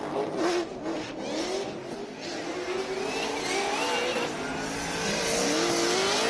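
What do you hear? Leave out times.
Two LS V8 drift cars, one supercharged and one turbocharged, driven hard in tandem. The engines rev up and down again and again, over the hiss and squeal of spinning, sliding tires.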